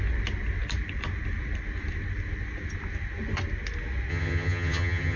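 Scattered light clicks and taps of a thin blade and fingers working at the edge of an iPhone 13 Pro Max's glass screen, prying it up from the frame; the loudest click comes about three seconds in.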